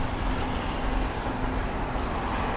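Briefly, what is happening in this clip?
Steady road-traffic noise on a wet street: an even hiss with a low rumble, no single vehicle standing out.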